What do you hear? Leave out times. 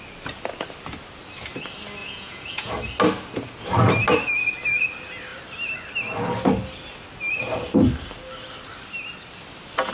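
Birds chirping in the surrounding forest, with occasional knocks, scrapes and shuffles of a log rafter and ladder being worked by hand.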